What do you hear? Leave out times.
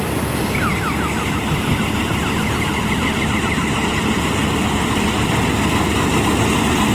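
Malkit 997 combine harvester running steadily while cutting and threshing wheat.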